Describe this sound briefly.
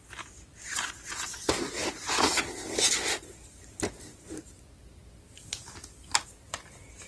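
Plastic DVD cases being handled: a few sharp clicks and taps.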